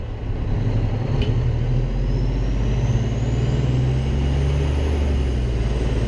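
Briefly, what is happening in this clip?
Peterbilt semi truck's diesel engine accelerating through several gears: its pitch climbs in each gear and drops back at each shift.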